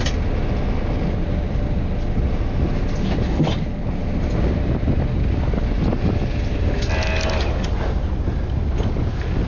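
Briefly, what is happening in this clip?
Steady wind and boat noise on open water, with intermittent clicks and clatter from longline gear as the line is paid out from its reel and baited hooks go over the side.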